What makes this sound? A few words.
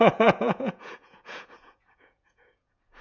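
laughter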